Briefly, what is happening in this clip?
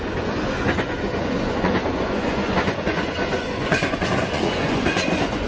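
Container freight train passing on the line, its wagons' wheels clattering over the rail joints in a steady rumble.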